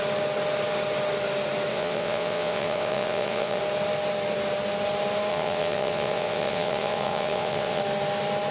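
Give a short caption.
New Holland FR9060 forage harvester running steadily under load, chopping maize and blowing it through its spout into a truck trailer, with a truck engine running alongside.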